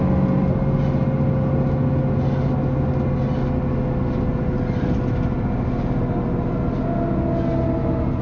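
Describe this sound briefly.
MAN NG 262 articulated city bus running.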